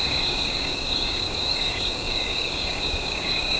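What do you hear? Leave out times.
Crickets chirping, faint and steady: a continuous high trill with a regular pulsing chirp beneath it.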